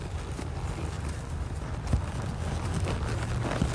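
Horse's hooves on a soft dirt arena at a working jog: faint, dull hoofbeats over a low steady rumble, with a few sharper hoof strikes in the second half as the horse comes close.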